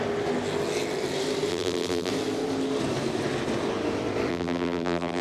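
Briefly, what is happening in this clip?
Engines of several short-track race trucks running together as the pack circles the track: a steady, loud drone of overlapping engine notes that rise and fall slightly.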